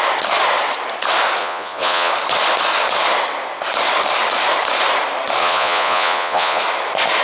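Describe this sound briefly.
Several handguns firing at once on a firing line.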